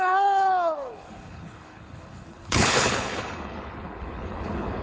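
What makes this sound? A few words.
explosion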